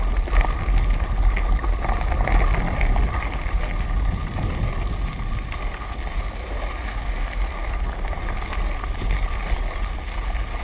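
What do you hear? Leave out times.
Tyres rolling over a gravel and dirt track, with many small clicks from the stones, a deep rumble of wind on the microphone and a faint steady hum.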